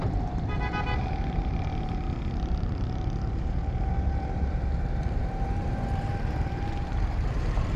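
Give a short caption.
Roadside traffic: a steady low engine rumble.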